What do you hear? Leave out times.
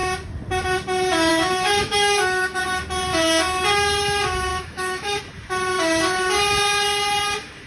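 Basuri telolet air horn on a coach playing a tune.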